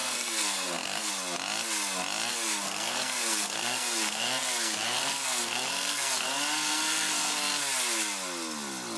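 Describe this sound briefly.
The single-cylinder two-stroke kit engine of a motorized bicycle, running through a gutted muffler that is practically a straight pipe. It runs steadily at low speed.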